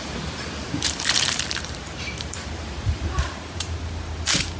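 Aluminium foil parcels crinkling as they are handled and settled on a barbecue grill plate, with a few small clicks and one sharp knock near the end.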